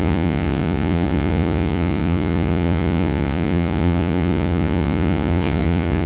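Steady cabin noise of a Boeing 737-400 in flight, heard from a window seat over the wing: the CFM56-3 turbofan engine and the airflow make a constant deep roar.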